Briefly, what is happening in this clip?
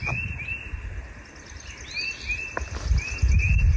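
Wild birds calling repeatedly: short chirps in twos and threes, alternating with longer high trills.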